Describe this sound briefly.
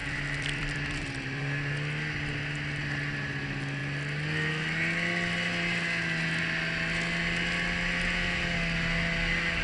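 Polaris 550 snowmobile's two-stroke twin engine running under way.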